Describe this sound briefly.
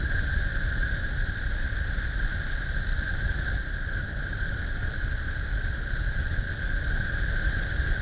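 Cessna 152's four-cylinder Lycoming engine and propeller running steadily in flight, heard through a camera mounted outside the airframe, with wind rush. A steady high whine sits over a low rumble throughout as the aircraft descends to land.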